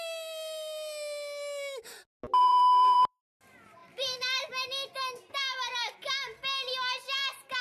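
A child's long held yell, slowly falling in pitch, lasting about two seconds; then a loud, steady edited-in beep tone of under a second; then a girl talking quickly.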